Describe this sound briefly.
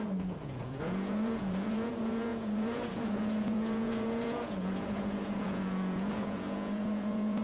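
Rally car heard from inside the cabin at full attack on a gravel stage. The engine is held high in its revs, dropping briefly at gearshifts and lifts many times and climbing again, with gravel and stones clicking and rattling against the car.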